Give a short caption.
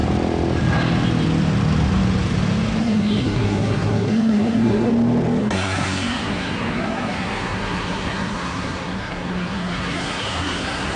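Jet airliner engines at takeoff power. An Airbus A320-family jet climbs away.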